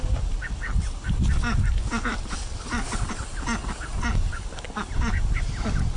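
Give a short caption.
Domestic chickens clucking and calling in short, scattered calls over a low rumbling noise.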